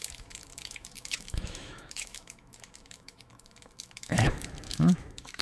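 Foil booster pack wrapper being crinkled and torn open by hand: a run of small crackles and rustles, with two louder rustles about four and five seconds in.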